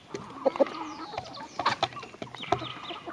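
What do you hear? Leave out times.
Chickens clucking while a White Rock chicken pecks corn off a wooden board, its beak tapping sharply on the wood many times.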